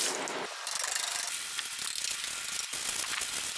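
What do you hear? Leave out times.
Stiff-bristled brushes scrubbing soap paste over bare plastic and painted car-body parts behind a removed bumper cover: scratchy rasping strokes of bristles on the panel.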